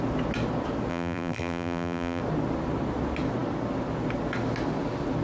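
Small hand-handling clicks from a plastic blister pack and a stainless-steel hose clamp being turned over in the hands: about seven sharp, faint ticks, the loudest about a half and one and a half seconds in, over a low steady hum.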